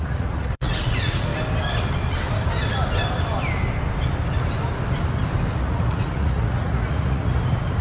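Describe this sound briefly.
Outdoor ambience: a steady low rumble with scattered short bird chirps.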